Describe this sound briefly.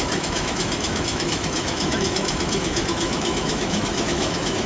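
South Western Railway Class 455 electric multiple unit pulling out of the platform, running with a fast, even ticking over a steady hum.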